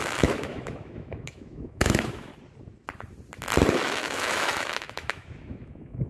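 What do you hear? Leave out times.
A 30-shot consumer firework cake (Sit Boy by No Name Fireworks) firing shot after shot.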